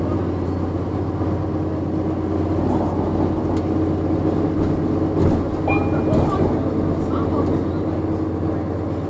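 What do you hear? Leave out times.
Cabin sound of a 2014 NovaBus LFS hybrid bus under way: its Cummins ISL9 diesel and Allison EP40 hybrid drive make a steady low drone whose pitch shifts now and then, with passengers' voices in the background.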